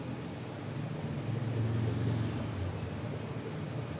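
Low rumble of a passing vehicle, swelling about a second in and fading near the end.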